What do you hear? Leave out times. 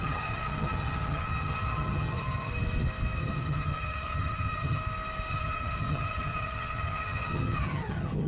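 Powered sliding door's electric drive whining steadily as the door slides shut.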